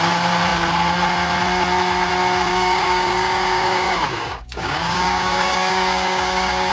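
Small electric food chopper grinding roasted peanuts into a paste, its motor running in a steady whine. It stops for about half a second a little past halfway, then starts up again.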